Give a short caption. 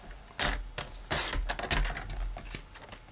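Sliding-blade paper trimmer cutting a strip of white card stock.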